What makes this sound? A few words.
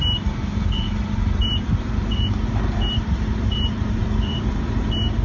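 forklift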